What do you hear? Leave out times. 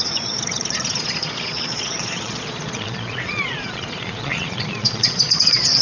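Songbirds singing in the evening field.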